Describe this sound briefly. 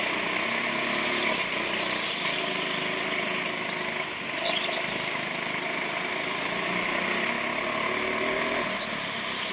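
Go-kart engine running continuously, its pitch rising and falling as the kart accelerates and slows through the corners, heard from onboard the kart.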